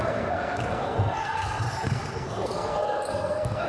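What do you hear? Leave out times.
Basketball bouncing on a wooden gym floor during play, with players' and onlookers' voices calling out throughout, echoing in a large sports hall.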